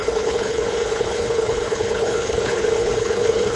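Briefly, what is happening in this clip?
KitchenAid stand mixer motor running steadily with an even hum, its beater working thick choux pastry dough as eggs go in, with a few faint clicks.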